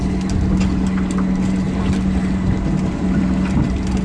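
Fishing boat's engine running at a steady hum, with a low rumble and scattered light clicks over it.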